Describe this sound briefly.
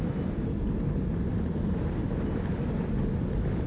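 Wind rushing over the microphone of a bike-mounted camera on a fast downhill ride at about 65–70 km/h, with tyre and road noise: a steady low rumble that holds at the same level throughout.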